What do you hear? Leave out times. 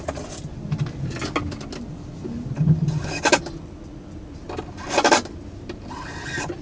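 Power drill-driver running in several short bursts, its pitch rising as it spins up, driving screws to fasten kitchen cabinet units together and to their wall brackets. Short knocks and clatter of parts being handled come in between.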